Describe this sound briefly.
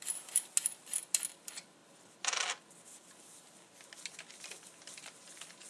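Light metallic clicks and taps from a torque wrench and hand tools being handled while the wrench's calibration adjuster is loosened and turned.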